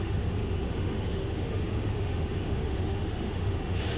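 A steady low rumble, with a brief higher rustle about four seconds in.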